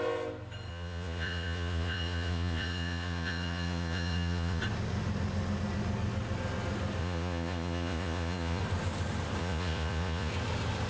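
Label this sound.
train horn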